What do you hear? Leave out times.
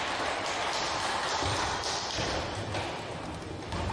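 Thuds and taps from a wheelchair basketball game in a large hall, over a steady noisy background.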